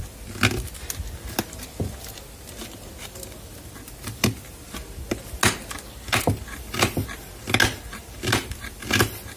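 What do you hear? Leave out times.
Folding knife blade chopping a block of fire-starter tinder into small bits.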